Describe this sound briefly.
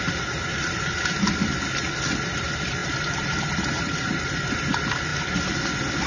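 Kitchen tap running steadily into a sink while a small plastic water bottle is rinsed under the stream.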